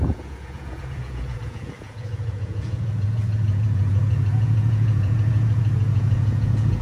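Ford Mustang GT's 5.0-litre V8 idling steadily. Its level dips about a third of a second in and builds back up over the next few seconds.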